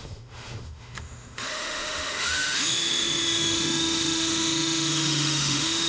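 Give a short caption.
Power drill boring a rivet hole through the aluminum catalytic converter shield: a few light knocks.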